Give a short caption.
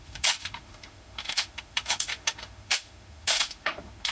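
Marlin 1894 lever-action rifle's action being cycled by hand with the safety on, to unload it: a string of sharp metallic clicks and clacks in small clusters as the lever is swung open and shut.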